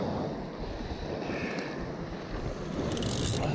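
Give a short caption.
Sea waves washing against shoreline rocks, with wind buffeting the microphone.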